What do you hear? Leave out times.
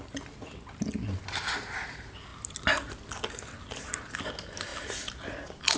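Close-up crunching and chewing of thin, crisp ghost pepper chips: many small crackles and bites throughout, with a few short hums from the eaters.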